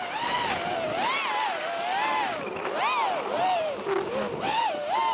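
6S FPV quadcopter's brushless motors and propellers whining, the pitch rising and falling continually with the throttle, over a steady rushing noise.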